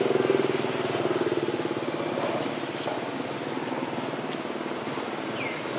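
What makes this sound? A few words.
vehicle engine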